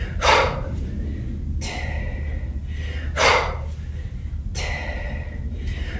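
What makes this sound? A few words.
breathing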